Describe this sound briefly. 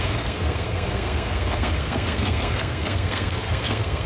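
Kitchen knife shaving the green rind off a fruit in strips.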